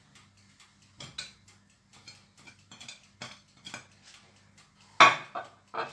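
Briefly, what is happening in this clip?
Kitchen handling clatter: light, scattered clicks and knocks of utensils and containers on a counter.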